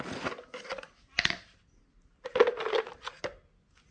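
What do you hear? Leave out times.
Hands opening a plastic parts jar and rummaging through the small metal parts inside: a series of short scraping, crinkling handling noises with brief pauses.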